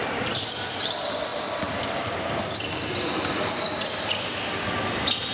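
Basketball game sounds in a gym: a ball bouncing on the court amid indistinct crowd voices, with sharp knocks scattered through it.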